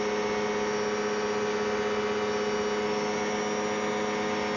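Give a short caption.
Light aircraft's engine and propeller running steadily during the climb-out after takeoff: an even, unchanging drone over a constant hiss of air rushing past the open cockpit.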